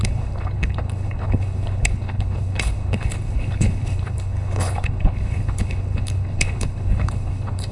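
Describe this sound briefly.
Close-miked chewing of a mouthful of rice and mutton curry, with wet smacks and sharp mouth clicks scattered throughout.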